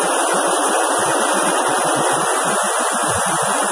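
Steady, even rushing of a river running over stones.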